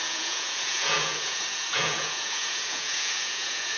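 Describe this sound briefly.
Heisler No. 6 geared steam locomotive hissing steam.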